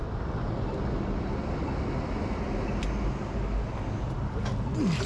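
A vehicle engine runs steadily close by as a continuous low rumble. About four and a half seconds in there is a short hiss and a falling squeak.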